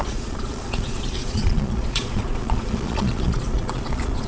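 Bichon Frise dogs chewing watermelon from a bowl: irregular wet smacking and crunching clicks, over a steady low hum.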